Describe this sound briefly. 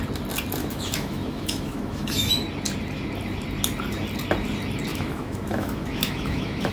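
Rice and mutton curry being mixed by hand on a steel plate: soft squishing of the food with scattered light clicks of fingers against the metal plate.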